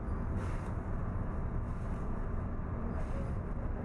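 Steady running rumble inside a moving electric suburban train carriage, with two short hisses, one about half a second in and another just after three seconds.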